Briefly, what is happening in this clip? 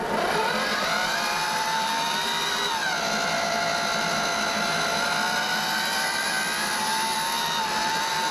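Vacuum cleaner motor running loud and steady.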